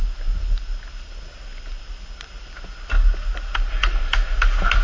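Chairlift running into its station: low rumble with wind on the microphone, then from about three seconds in a run of sharp clacks, about three a second, as the chair passes over the station's cable wheels.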